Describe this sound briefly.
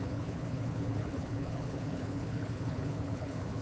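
Tour boat's motor running with a steady low hum, and water washing along the hull.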